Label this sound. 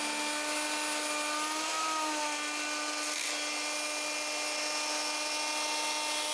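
router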